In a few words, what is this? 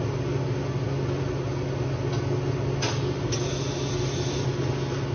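shop machinery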